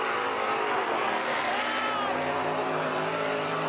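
Pickup truck doing a burnout doughnut: the engine is held at high revs while the rear tyres spin on the pavement, with a short tyre squeal about two seconds in.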